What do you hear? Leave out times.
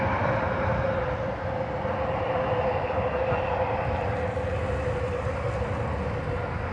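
A steady distant engine drone with one tone slowly falling in pitch.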